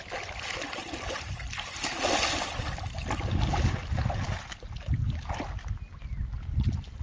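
Legs wading through shallow lake water: splashing and sloshing with each step, loudest about two seconds in, dying away near the end as the feet leave the water.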